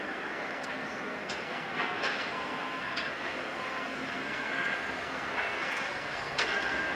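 Boeing 747-200F freighter's four turbofan engines running at taxi power, a steady rumble and whine. A few short high tones come through about four and a half and six and a half seconds in.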